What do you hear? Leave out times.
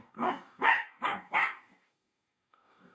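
A young puppy barking in runs of quick, sharp yaps separated by short pauses.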